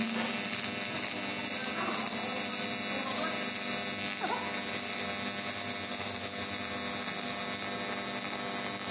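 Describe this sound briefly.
AC TIG welding arc on aluminium.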